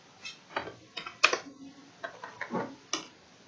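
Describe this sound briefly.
Computer keyboard keys being typed, irregular sharp clicks that come singly and in small clusters.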